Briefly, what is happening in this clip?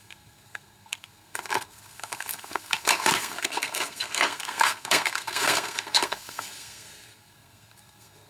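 Cardboard box and paper packaging being handled and opened by hand.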